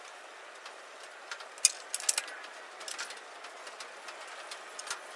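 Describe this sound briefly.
Light clicks and taps of a stepper motor and its screws being handled against a wooden frame.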